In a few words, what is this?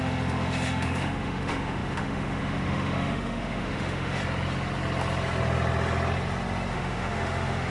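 tractor engine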